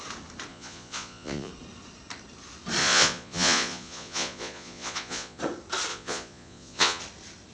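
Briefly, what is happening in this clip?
Putty knife scraping and spreading joint compound over the seams of fiber-cement ceiling boards: irregular short rasping strokes.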